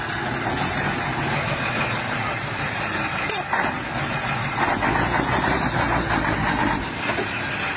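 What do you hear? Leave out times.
Heavy truck engine labouring as the truck crawls through deep mud.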